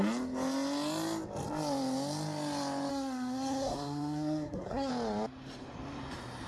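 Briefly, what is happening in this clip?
Rally car engines revved hard through a hairpin. The engine note keeps climbing and dropping as the drivers brake, change down and accelerate away.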